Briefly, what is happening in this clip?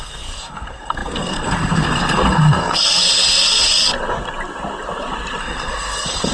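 A scuba diver's regulator breathing underwater.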